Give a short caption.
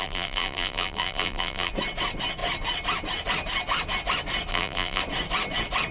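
Hacksaw cutting through PVC pipe with quick, even back-and-forth strokes, sawing the pipe off above a glued fitting.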